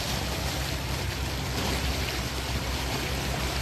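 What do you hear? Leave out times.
Water trickling and churning in the wake of a Sunpower 44 solar electric catamaran under way, a steady wash with a low even hum beneath it.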